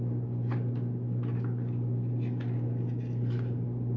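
A few short, light paper rustles as pages of a small card guidebook are turned, over a steady low electrical hum.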